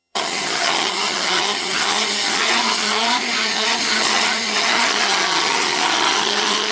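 A pack of dirt-track speedway race cars, several engines revving together with their notes gliding up and down, then pulling away in long rising and falling sweeps. The sound cuts in suddenly about half a second in.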